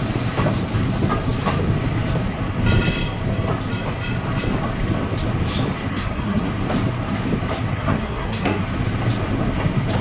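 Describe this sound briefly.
Heritage railway coach running along the line, heard from an open window: a steady rumble of wheels on the rails with wind rush, and the wheels clicking over rail joints.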